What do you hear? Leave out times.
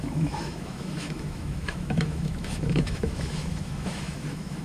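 Hand ratchet clicking in short, irregular runs as it is swung back and forth on a torque multiplier's input, working at a frozen lug nut.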